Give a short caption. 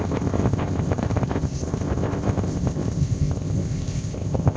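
Wind buffeting the microphone on a moving motorcycle, over the steady low running of its engine, with irregular gusts.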